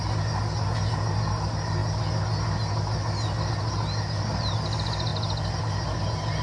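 Freight train rolling past at a distance, a steady low rumble, with birds chirping and a short rapid trill about four and a half seconds in.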